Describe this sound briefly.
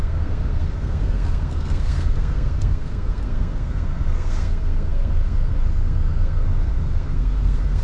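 Bus driving along a city road, heard from on board: a steady low rumble of engine and road noise.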